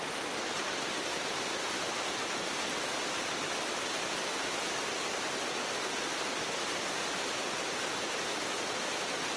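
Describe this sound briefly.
Steady, unbroken rush of wind and road noise from travelling along a motorway at an even speed.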